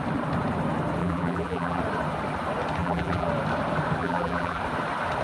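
A 7¼-inch gauge miniature train running steadily along its track, heard from one of its ride-on passenger cars: a continuous even rumble of the wheels on the rails.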